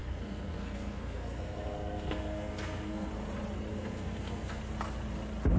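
Motor vehicle engine running steadily, heard from on board, with a few light knocks. A loud low rumble lasts about half a second near the end.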